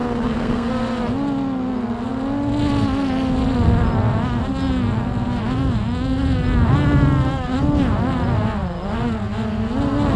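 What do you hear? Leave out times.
Hubsan X4 Pro H109S quadcopter's four motors and propellers whining, picked up by its onboard camera, with the pitch wavering up and down continuously as the motor speeds change. The quadcopter is caught in toilet bowl effect, circling out of control.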